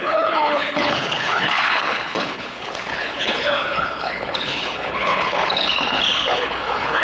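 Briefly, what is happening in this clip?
Ball hockey play.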